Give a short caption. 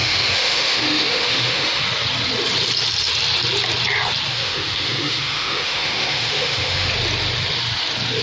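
Carrot malpua batter deep-frying in hot oil.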